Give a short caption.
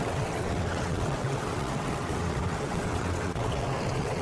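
Steady rush of flowing water, an even hiss that does not let up.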